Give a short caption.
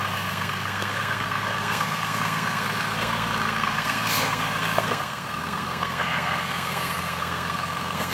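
Toyota Land Cruiser HDJ81's 1HD-T turbo diesel straight-six running at low revs as it crawls up a steep rocky climb. It grows slowly louder as it comes closer, with a steady high whine over the engine and a few sharp clicks and knocks along the way.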